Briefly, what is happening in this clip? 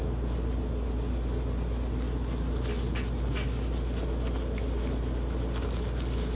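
Metal polish being buffed by hand onto a bare steel pistol slide (a Taurus 709 Slim): a soft, steady back-and-forth rubbing, over a low steady hum. The slide has been stripped of its black finish and is being polished toward a mirror shine.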